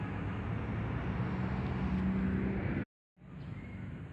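Steady outdoor rumble of road traffic. It cuts to silence for a split second about two and a half seconds in, then carries on softer.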